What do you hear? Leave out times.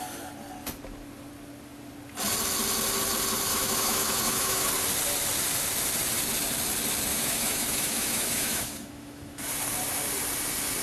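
Lego Technic motor and gear train whirring as it tilts and turns the model car on its mount.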